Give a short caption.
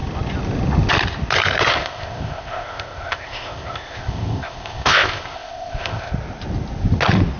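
Shotguns firing from a line of grouse butts.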